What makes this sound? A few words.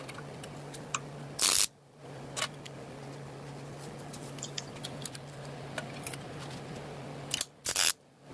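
welder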